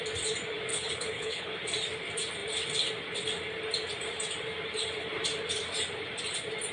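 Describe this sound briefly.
Close-up eating sounds: chewing and mouth noises, heard as many small irregular clicks, over a steady background hum.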